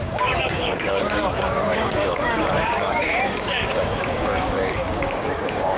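Indistinct voices of players and spectators calling and chattering across a baseball field, with a few sharp clicks among them.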